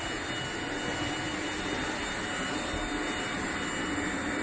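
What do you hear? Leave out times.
Vorwerk Kobold VK7 cordless vacuum cleaner running steadily with an even whooshing motor noise.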